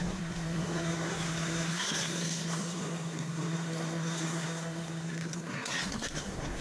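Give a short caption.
Wind buffeting the microphone and small waves lapping at the lake shore, over a steady low hum.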